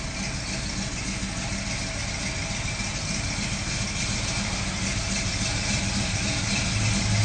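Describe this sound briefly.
Plymouth GTX's fuel-injected 440 V8 idling steadily.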